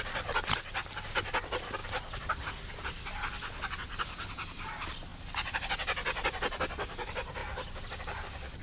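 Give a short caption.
Dogs panting close by, a quick rhythmic huffing that comes and goes in runs over a steady low rumble.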